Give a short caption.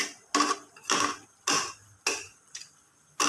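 A metal spatula and spoon knocking and scraping against an aluminium wok while stirring chicken in a thin green chilli sauce. The quick clanks come in uneven runs with short pauses between them.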